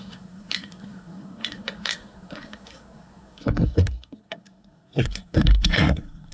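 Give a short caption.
Light plastic clicks as a finger pushes a drone's camera gimbal about.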